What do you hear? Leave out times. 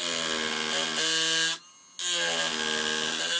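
After a few faint rustles.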